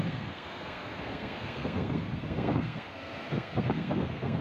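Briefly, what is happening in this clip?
Small waves breaking and washing up a sandy beach, with gusty wind buffeting the microphone in uneven low rumbling surges.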